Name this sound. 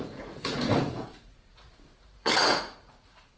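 clamps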